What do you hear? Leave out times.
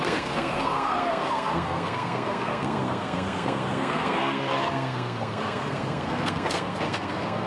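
Engines of several racing banger vans and small cars running together, their revs rising and falling as they pass.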